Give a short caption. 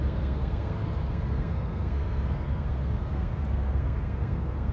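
Steady low rumble of road noise inside a car cruising at highway speed.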